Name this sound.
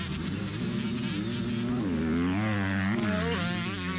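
dirt bike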